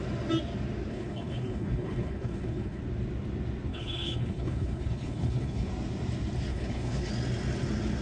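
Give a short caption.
Steady road and engine rumble heard from inside a moving car in traffic.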